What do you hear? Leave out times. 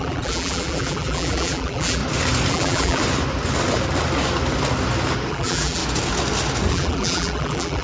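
Aluminium foil being folded and crimped shut around a roast by hand.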